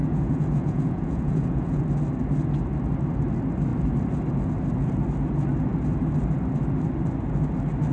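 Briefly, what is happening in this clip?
Steady, loud cabin drone of a Boeing 737-800 in flight: its CFM56 turbofan engines and the rush of air over the fuselage, heard from a passenger seat as a low, even roar without change.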